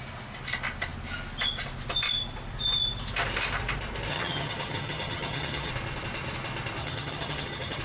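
Bolt and steel frame parts of an adjustable weight bench clinking as the bolt is fitted: a few light metallic clicks with short ringing. From about three and a half seconds in, a steady fast run of small ticks.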